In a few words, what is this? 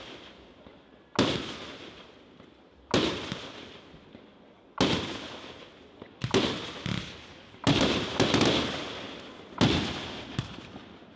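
fireworks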